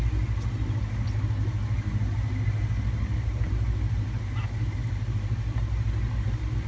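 White mother cat purring steadily, a low, even rumble close to the microphone while her newborn kittens nurse.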